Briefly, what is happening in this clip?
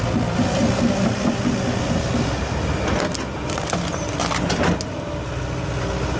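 Komatsu PC150LC-6K excavator's four-cylinder diesel engine running steadily under hydraulic load, with a faint steady whine from the hydraulics.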